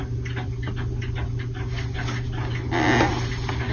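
Old clock ticking faintly and evenly, about five ticks a second, with a brief soft rustle about three seconds in.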